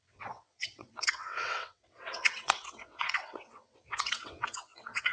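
Close-miked chewing of a hand-fed mouthful of rice and quail curry, in several bursts about a second apart, with sharp clicks of the mouth and teeth.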